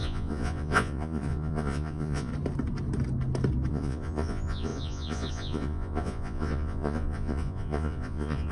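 Sneakers tapping quickly on a concrete step in an even alternating rhythm as feet touch the step one after the other, with a sharper knock about half a second in.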